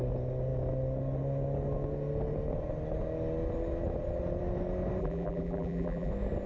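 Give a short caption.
Race car engine heard from inside the cockpit, running hard on track. The revs climb in each gear and fall back at each shift, several times, over a steady rush of road and wind noise.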